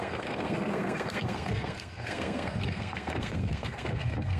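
Santa Cruz Heckler electric mountain bike ridden over a rocky trail: tyres rolling over loose stones with frequent small knocks and rattles from the bike, under wind buffeting the microphone.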